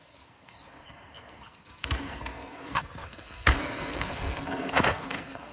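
A mountain bike ridden past at speed on a dirt trail: tyres rushing over the dirt, with several sharp knocks and rattles from the bike. The loudest knock comes a little before three and a half seconds in. Faint bird chirps come before the bike arrives.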